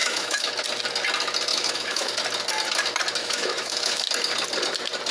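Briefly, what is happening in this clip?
Cashew nut shelling machine running: its spring-loaded cutting heads and rollers work in a steady, rapid clatter of dense clicks and knocks as split cashew shells drop onto the mesh tray, with a faint steady hum underneath.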